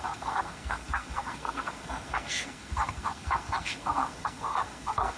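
Felt-tip pen writing on paper: faint, quick scratching strokes, several a second, as a line of words is written out.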